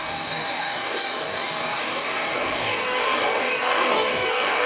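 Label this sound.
immersion blender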